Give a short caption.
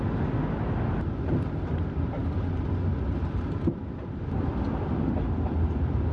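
Steady street traffic noise, loud and heavy in the low end.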